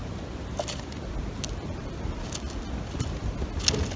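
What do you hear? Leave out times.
Irregular sharp ticks and scrapes at a bird-feeder tray as a black-capped chickadee lands and picks among sunflower seeds, about a dozen over the stretch, under a low rumble.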